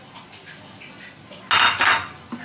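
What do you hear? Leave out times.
Kitchen bowls and dishes clattering.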